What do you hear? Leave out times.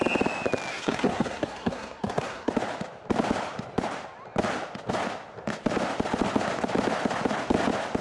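Fireworks display.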